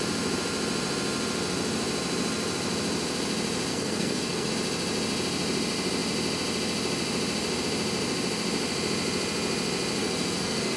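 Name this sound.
locomotive blower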